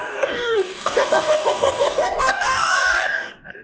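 A man laughing hard in a long fit of rapid 'ha-ha-ha' bursts with wheezy breaths in between, dying down near the end, where a sharp knock is heard.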